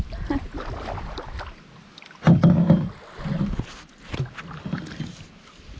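Canoe paddling: the paddle blade dipping and splashing in the water, with water dripping and scattered light knocks, and one louder knock and splash about two seconds in.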